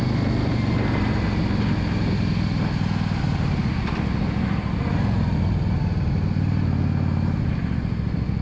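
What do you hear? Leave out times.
The air-cooled V-twin of a 2016 Yamaha V Star 650 Custom running steadily at cruising speed.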